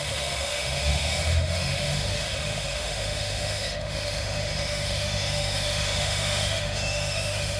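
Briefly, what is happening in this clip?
Electric motors and gearboxes of a Huina radio-controlled excavator whining steadily as it drives its tracks and works its arm.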